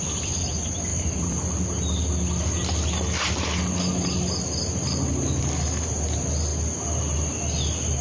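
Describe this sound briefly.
Hand-operated tyre pump re-inflating a plugged car tyre: two spells of quick, rasping pump strokes with a short pause between. Birds call and insects drone steadily behind it.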